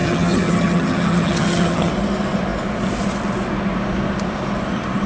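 Steady low hum of a 2006 Toyota Camry's engine idling.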